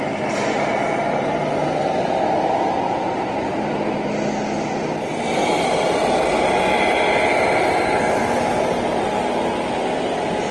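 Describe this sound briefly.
Scale RC trucks driving past, their sound modules playing a steady truck-engine rumble along with the running gear.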